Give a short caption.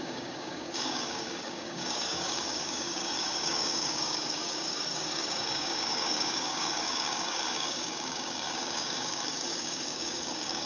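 Milling machine with an end mill cutting the combustion chamber of a cast-iron Ford Kent cylinder head. The spindle runs with a steady hum while the cutter scrapes the iron.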